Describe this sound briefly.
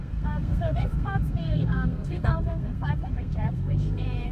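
Roadside street ambience.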